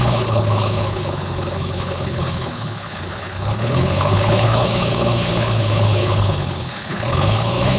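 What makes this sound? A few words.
backhoe loader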